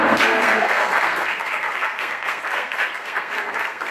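Audience applauding: many people clapping together, rising just after the start and then holding steady.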